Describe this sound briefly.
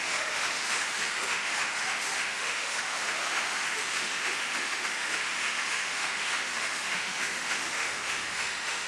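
Audience applauding steadily.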